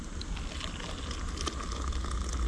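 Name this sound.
camp stove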